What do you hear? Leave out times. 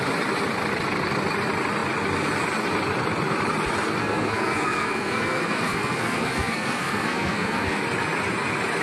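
Steady street noise from motor vehicles, engines running close by, with no distinct events.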